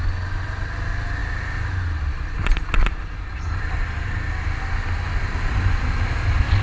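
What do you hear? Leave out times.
Honda CBR500R parallel-twin engine running as the motorcycle rides along at low speed, with steady wind and road noise on the microphone.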